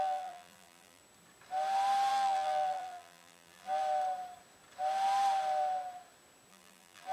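Vintage TYCO model-railroad steam locomotive whistle, blown by a replacement CD-player can motor, sounding in separate blasts at each button press. Each blast is a steady two-note whistle with an airy hiss. The first blast ends about half a second in, then come a long, a short and a long blast, and another starts near the end. It runs with no vibrating noise, the sign of a successful motor upgrade.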